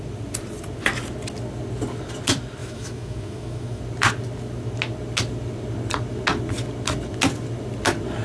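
About a dozen sharp, irregular clicks and taps from trading cards being handled, over a steady low hum.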